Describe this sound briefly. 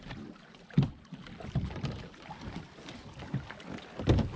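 Kayak paddling: the paddle dipping and splashing in the water.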